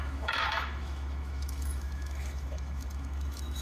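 A quick cluster of hard clinks, about half a second in, as the plastic chopper jar is tipped against a ceramic bowl to empty out crushed almonds. After that comes a faint rustle of the nuts, over a steady low hum.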